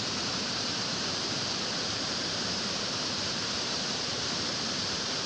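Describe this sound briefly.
River rapids: whitewater rushing over rocks, a loud, steady noise close by.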